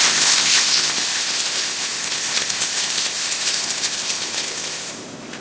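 Northern Pacific rattlesnake rattling: a faint, steady high sizzling buzz that dies away about four and a half seconds in.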